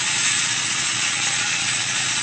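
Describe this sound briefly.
A steady mechanical hum with a low drone and a hiss, unchanging throughout.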